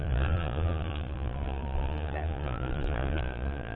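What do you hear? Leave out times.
A siren wailing faintly.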